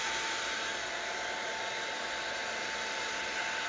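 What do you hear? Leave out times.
Old handheld hair dryer blowing at a steady speed, held close over wet watercolour paper to dry the paint: an even rush of air with a thin, steady motor whine.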